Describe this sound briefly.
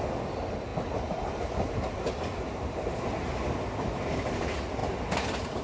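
Moving passenger train: steady running noise of the wheels and carriage on the track, with a few faint clicks over rail joints.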